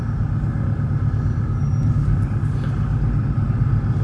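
Steady low background hum, with no distinct tool sounds.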